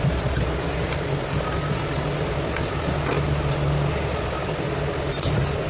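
Scattered small clicks and taps of a screwdriver, hacksaw blade, bolt and wooden parts being handled while the blade is fitted into a wooden holder, with a sharper knock about three seconds in and a quick double click later. A steady low hum runs underneath.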